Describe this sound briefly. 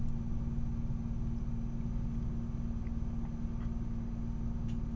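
Steady low background hum with one held tone, over which a few faint light clicks come from a flag pick working the spring-loaded pins of a brass Yale dimple lock cylinder under tension.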